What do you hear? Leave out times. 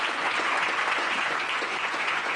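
An audience applauding steadily, many hands clapping in a conference hall.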